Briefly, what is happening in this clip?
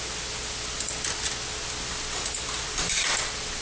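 Scattered clicks of a computer mouse and keyboard.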